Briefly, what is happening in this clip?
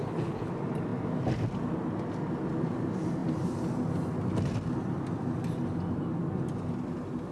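Steady road and engine noise of a moving car, heard from inside the cabin, with a few faint ticks.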